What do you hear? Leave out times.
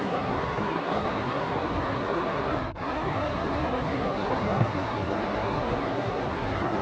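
Rushing water of a rocky stream running over rapids, a steady rush.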